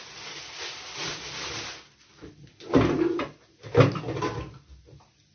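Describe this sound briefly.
Irregular knocks and clunks, as of things being handled and set down.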